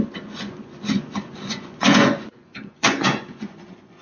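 A screwdriver backing small screws out of an Oster toaster oven's sheet-metal case. The bit scrapes and clicks against the screw heads about once a second, with the loudest scrape about two seconds in.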